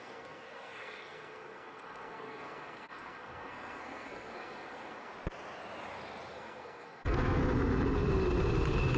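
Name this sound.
wind noise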